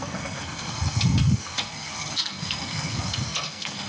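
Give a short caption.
Gas burner running steadily under a pot of water being brought to a boil for cooking mud crabs, with scattered clicks and knocks.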